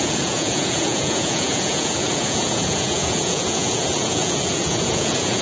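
Fast-moving floodwater rushing steadily through a street, a continuous even noise.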